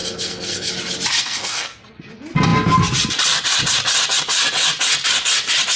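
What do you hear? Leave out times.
A hand tool scraping rust and grime off the inside of a steel gas cylinder.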